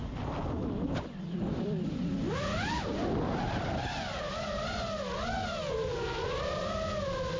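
Brushless motors and propellers of a 5-inch FPV racing quadcopter, heard from its onboard camera. The whine shoots up in pitch at the start and drops out briefly about a second in, then swoops up and down through flips and dives before holding steady at cruising throttle.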